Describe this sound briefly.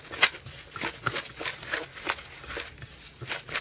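Hands squeezing and pressing crunchy slime, some of it packed with foam beads, giving dense crackling and popping clicks.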